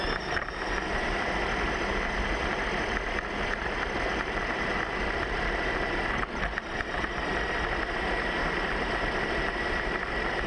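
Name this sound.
motor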